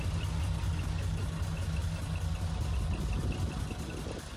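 Diesel engine of a large decorated truck idling with a steady low hum.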